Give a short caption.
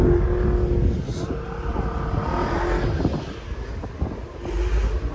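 Side-by-side UTV engines running and revving while driving through deep snow.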